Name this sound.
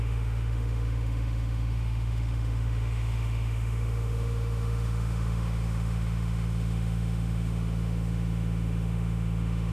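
engine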